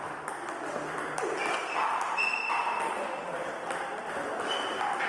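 Table tennis balls struck in quick succession during multiball practice: rapid sharp clicks of balls off the paddles and bouncing on the table, with a few short high squeaks among them.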